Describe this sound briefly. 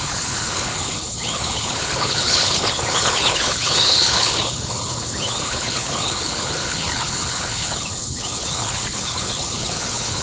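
Small electric RC truck, a Latrax Prerunner, driving on dirt and grass.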